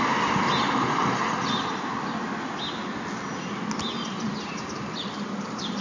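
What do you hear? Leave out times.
A car passing on the road, its tyre noise fading away.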